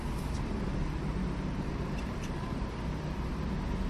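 Steady low-pitched background noise with no distinct events.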